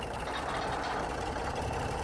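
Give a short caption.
Tractor engine running steadily.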